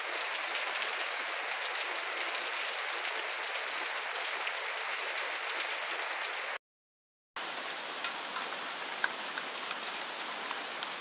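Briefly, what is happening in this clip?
Steady rain falling: a dense, even hiss with many fine drop ticks.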